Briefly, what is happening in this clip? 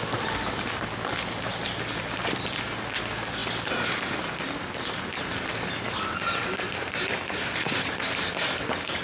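Footsteps of many runners in running shoes on a paved path, a continuous patter of footfalls as a stream of runners passes, with voices in the background.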